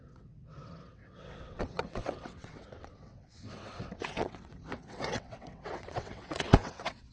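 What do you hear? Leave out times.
Cardboard box being opened and handled: irregular rustling and scraping with sharp knocks and crackles, as a rubber junior football is taken out.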